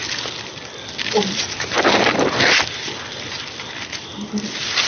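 Grass and leaves rustling as someone pushes through dense undergrowth, with one sharp swish about halfway through.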